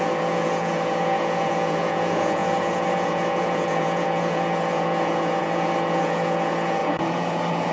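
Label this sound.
machine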